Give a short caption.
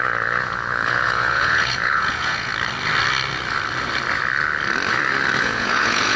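Motocross dirt bikes racing past on the track, their engines revving up and down through gear changes. It swells loudly several times as bikes come close, with quieter stretches of distant engines between.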